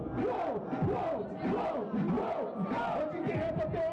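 A dense crowd shouting and cheering together, many voices overlapping loudly without a break: an audience picking a winner by noise in a freestyle rap battle.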